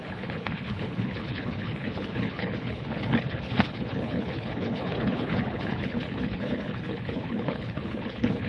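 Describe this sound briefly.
Footsteps of a person walking on pavement.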